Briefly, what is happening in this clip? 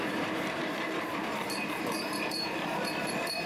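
Ride-on miniature railway train rolling past on its track, its wheels running steadily over the rails, against a background murmur of a crowd.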